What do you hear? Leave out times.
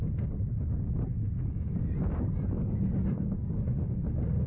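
A Zierer Force Two family roller coaster train running along its track, a steady low rumble with scattered clicks and rattles, under loud wind buffeting the microphone.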